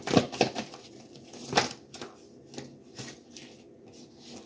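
A deck of tarot cards being shuffled by hand: a string of short papery snaps and clicks, loudest and most frequent in the first two seconds, then fainter and sparser.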